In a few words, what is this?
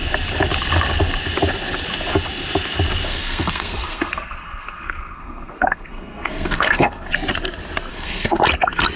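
waterfall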